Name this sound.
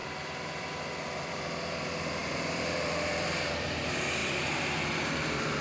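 truck engine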